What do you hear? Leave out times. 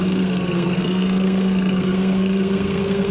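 Engine of a Walker T27i riding mower, a Kohler EFI V-twin, running under way.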